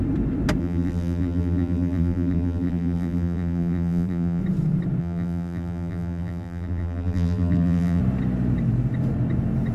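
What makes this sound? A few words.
car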